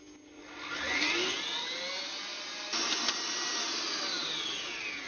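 Electric stand mixer's motor whining up to speed about a second in, its balloon whisk beating egg whites in a stainless steel bowl to a froth; the pitch falls away near the end as the mixer slows.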